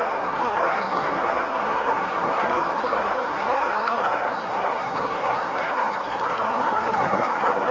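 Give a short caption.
Skateboard wheels rolling on asphalt: a steady, even rolling noise that holds at one level throughout.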